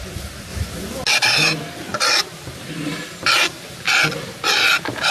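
A series of about six short, rough rasping scrapes, irregularly spaced, over a faint steady outdoor hiss.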